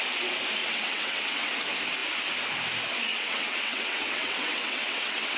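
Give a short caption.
Water pouring steadily into a well from a horizontal seam in its rock wall, an even, unbroken rush.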